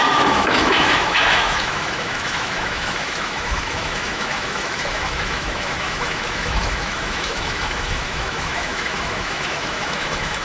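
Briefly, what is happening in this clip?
Steady outdoor background hiss.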